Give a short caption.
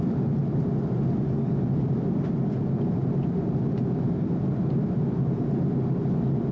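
Steady low roar of a jet airliner's cabin in flight.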